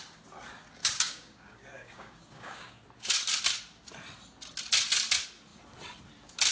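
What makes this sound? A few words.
training stick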